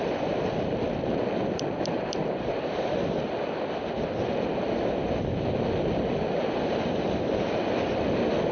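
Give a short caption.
Wind rushing over the microphone and the hiss of skis sliding on packed snow during a fast downhill run.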